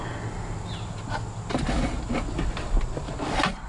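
Bungee cords being hooked around a Jeep's roll bar while fitting a sunshade: scattered light knocks and clicks over a low steady rumble, with one sharp click about three and a half seconds in.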